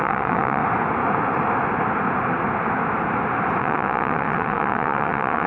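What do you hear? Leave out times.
Steady roar of a newly calved iceberg breaking up and rolling over, its ice and spray crashing into the fjord water.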